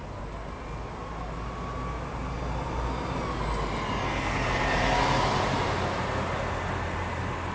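Diesel engine of a Nova Bus RTS transit bus running as the bus drives past close by. It grows louder to a peak about five seconds in, then fades as the bus moves away.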